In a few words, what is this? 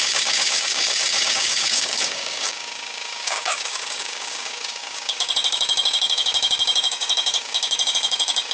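power hammer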